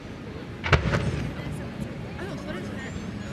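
A single sharp bang about a second in, with a short rumbling tail: a 30 cm (shakudama, No.10) aerial firework shell being launched from its mortar. Crowd voices chatter throughout.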